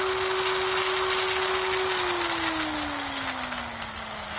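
Electric buffing machine's motor running with a steady whine, then slowing with a smoothly falling pitch from about two seconds in as its speed-control dial is turned down.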